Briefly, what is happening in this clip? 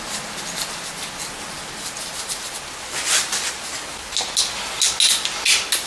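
Light metallic clicks and clinks of small 10 mm nuts being threaded by hand onto cam sprocket studs.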